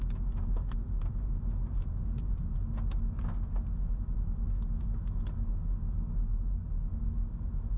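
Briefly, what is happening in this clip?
In-cabin driving noise of a 2022 Skoda Scala 1.5 TSI on a wet road: a steady low rumble from the tyres and drivetrain, with scattered light ticks throughout.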